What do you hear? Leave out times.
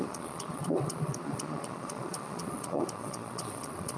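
Antique Qing-dynasty fusee-chain pocket watch ticking quickly and evenly, with a few soft knocks now and then.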